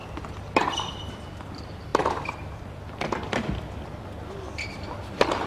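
A tennis rally: a ball struck back and forth by rackets, a sharp pop every second or so with a quicker pair about halfway through, and short shoe squeaks on the court between the hits.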